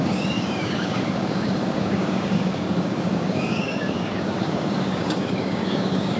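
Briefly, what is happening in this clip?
Fairground noise at a turning Ferris wheel: a steady low machine hum under a busy wash of noise.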